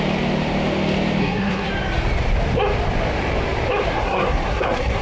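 A low steady hum stops about two seconds in; then an animal gives four short calls in quick succession.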